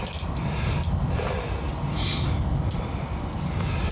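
A few faint, brief high clicks from a spinning reel as its handle is turned, over a steady low rumble.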